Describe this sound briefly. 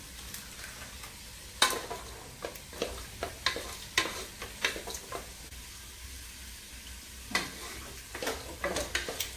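Wooden spatula stirring and scraping a thick potato masala in an aluminium pressure cooker, with irregular knocks and scrapes of wood against the metal pot.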